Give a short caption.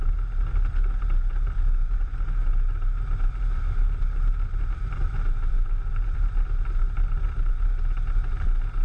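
Touring motorcycle cruising at steady road speed: a constant low rumble of engine and wind buffeting the bike-mounted camera's microphone.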